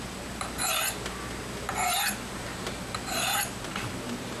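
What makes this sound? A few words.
knife sharpener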